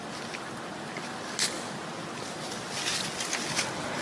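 A single sharp slap about one and a half seconds in as a G10 tanto knife slashes into a plastic-wrapped pork target, followed near the end by faint crinkling of the plastic wrap as it is handled.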